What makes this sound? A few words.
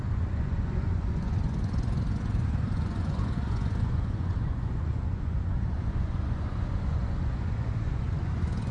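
traffic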